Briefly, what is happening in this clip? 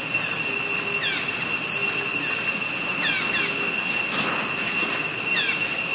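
Steady outdoor insect chorus, crickets or cicadas shrilling on several constant high pitches without a break.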